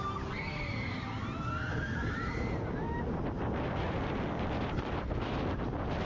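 Roller coaster train running on the track, with a heavy rumble and strong wind rushing over the onboard microphone. In the first few seconds several high, wavering glides rise and fall over the rumble. Then it becomes a steady loud rush with rapid clattering.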